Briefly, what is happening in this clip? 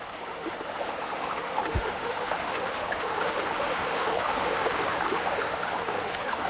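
Rendered sound of splashing, running water from a pool bubbler water feature.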